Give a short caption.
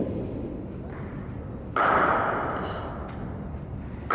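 Cricket bat striking a ball.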